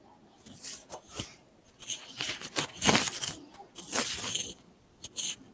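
Irregular bursts of rustling and scraping handling noise close to the microphone, several short ones with a longer run in the middle.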